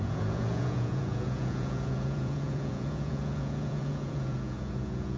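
Safari bus engine revving up at the start, then running at a steady pitch as the bus drives along, over a steady rushing noise.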